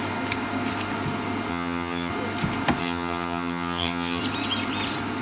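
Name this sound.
bird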